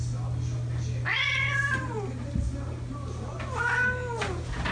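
A cat meowing twice: two drawn-out meows that fall in pitch, the first about a second in and louder, the second about three and a half seconds in.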